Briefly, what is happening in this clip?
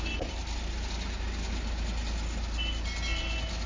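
Heavy diesel engines of an asphalt paver and a JCB 3DX backhoe loader running steadily at low revs.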